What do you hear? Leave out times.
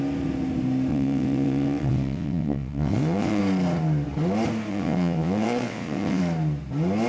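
A Megasquirt fuel-injected GM 3.1L V6 in a 1973 MGB GT, heard from some distance, idling steadily.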